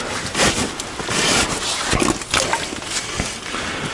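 Rustling and light clicks of hands pulling and sorting wet fishing line by an ice hole: scattered short handling noises, a few sharper ticks between about two and three seconds in.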